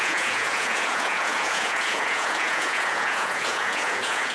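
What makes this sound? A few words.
applause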